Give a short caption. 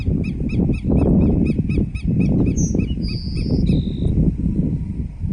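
A chama-chuva (tico-tico-do-campo) singing.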